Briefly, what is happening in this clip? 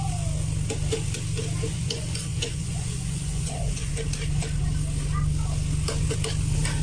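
Shrimp sizzling as they fry in butter and garlic in a wok, with a metal ladle stirring and scraping them, giving scattered clicks against the pan. A steady low hum runs underneath.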